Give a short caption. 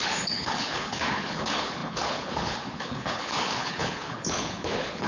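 Gloved punches landing on focus mitts and pads in a boxing gym: a long run of quick dull smacks, with voices talking underneath.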